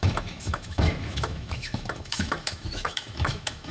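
Table tennis rally: the plastic ball clicking sharply and quickly off the rubber-faced rackets and the table, starting with the serve a moment in.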